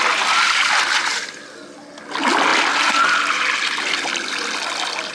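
Water trickling and splashing off a wet cast net as it is hauled up out of the water by hand, in two spells with a brief lull about one and a half seconds in.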